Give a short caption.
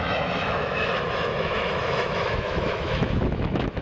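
A Boeing 737-800's CFM56 jet engines roar as the airliner rolls out on the runway after landing, with a high whine that slowly falls in pitch and swells loudest as it passes. Gusty wind buffets the microphone with repeated thumps.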